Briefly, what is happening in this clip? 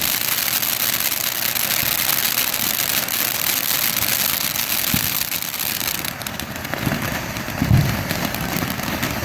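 Ground fountain firework spraying with a steady hiss and crackle. A few sharp pops break through.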